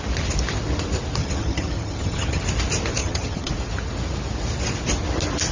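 Scissors snipping through a folded cotton pad: a scatter of faint short snips and clicks, with a couple of louder clicks shortly before the end.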